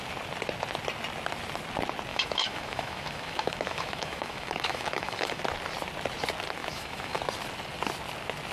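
Pouring rain: a steady hiss with many irregular sharp taps of drops striking close by, the loudest few coming about two and a half seconds in.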